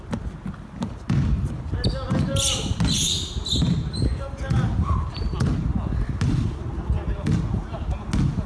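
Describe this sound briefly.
Basketball bouncing and being dribbled on a hardwood gym floor, with many sharp knocks, running footsteps, shoe squeaks and players' voices calling out, echoing in a large gymnasium.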